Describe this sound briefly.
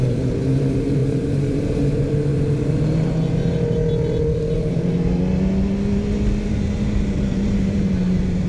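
Sport motorcycle engine running under way.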